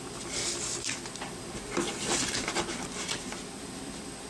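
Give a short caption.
Yu-Gi-Oh trading cards being handled and set down on a playmat: faint, scattered light clicks, taps and rustles at uneven intervals.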